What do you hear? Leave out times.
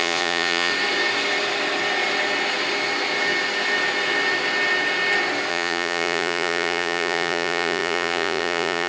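Metal lathe running with the spindle turning.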